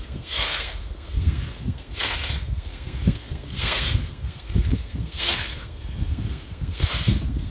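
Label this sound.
scythe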